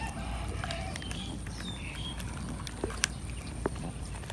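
Several cats chewing and tearing at a cooked chicken carcass, with a few sharp clicks a little past the middle.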